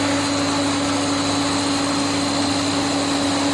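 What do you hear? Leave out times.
Plastic corrugated conduit extrusion line running: a steady mechanical drone with a constant hum and a thin high whine.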